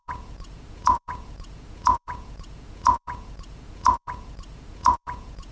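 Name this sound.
water drop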